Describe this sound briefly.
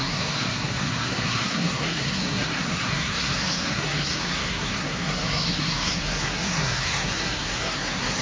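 Eurasian otter calling in repeated short, high chirps.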